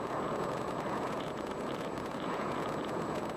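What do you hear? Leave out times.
Steady road noise of a car driving along a paved highway, a constant rush of tyres on asphalt and wind with no distinct engine note.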